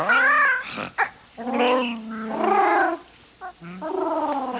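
Bigfoot creature vocalizations: three wavering, warbling calls, each a second or so long.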